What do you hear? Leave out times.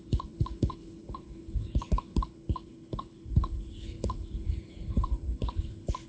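Typing on a tablet's touchscreen keyboard.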